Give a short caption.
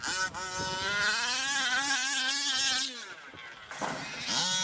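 Losi 5ive-T RC truck's 30.5 cc modified two-stroke petrol engine revving up and down, its pitch rising and falling with the throttle.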